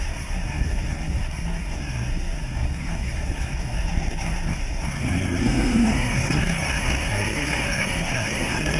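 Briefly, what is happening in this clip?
Wind and road noise on a GoPro mounted outside a 1964 Chevy C-10 pickup as it drives, with the truck's engine running underneath.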